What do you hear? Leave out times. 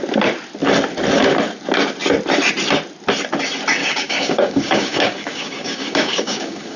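Marker pen writing on a brown paper bag: a run of short, irregular scratching strokes.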